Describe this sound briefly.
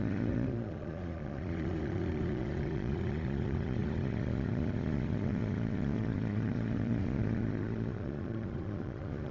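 Husqvarna Svartpilen 401's single-cylinder engine pulling the bike along under way.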